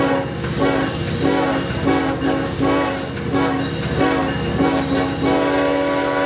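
Train horn sounding a run of short, uneven blasts, then one long held blast near the end.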